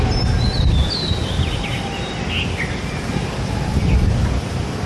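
Several short, high bird chirps and little gliding calls over a steady low outdoor rumble that rises and falls.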